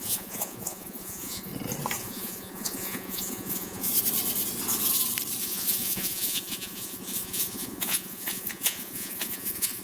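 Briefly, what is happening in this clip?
Raw oxtail pieces being handled and turned in a stainless steel mixing bowl.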